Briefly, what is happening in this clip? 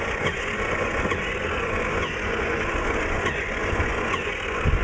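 Snow Joe Model 322 electric snow thrower running steadily as its auger churns through snow.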